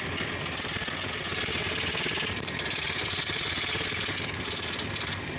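Scroll saw cutting a curved line through a wooden board: a steady, fast rasp of the reciprocating blade, easing off just before the end.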